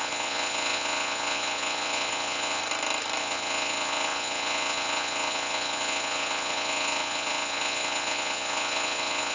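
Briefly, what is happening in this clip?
Liney 1 miniature single-cylinder oscillating steam engine running fast and steadily, a rapid even chatter of its exhaust and moving parts.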